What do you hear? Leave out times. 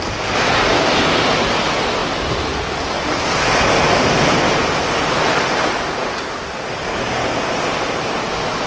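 Sea waves washing onto a shore.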